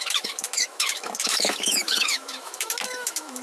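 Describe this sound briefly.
Fast-forwarded sound of ping pong balls being thrown and bouncing on a wooden floor: a dense, rapid run of clicks and taps with squeaky, chirp-like sped-up noises among them.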